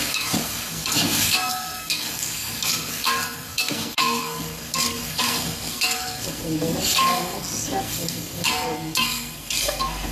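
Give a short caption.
Metal spatula stirring and scraping lamtoro beans in a sizzling metal wok, with repeated clanks against the pan that set it briefly ringing.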